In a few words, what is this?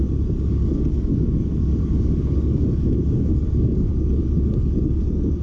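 scooter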